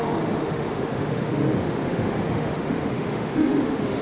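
Steady, even background hiss of the room's noise floor, with no distinct sound standing out.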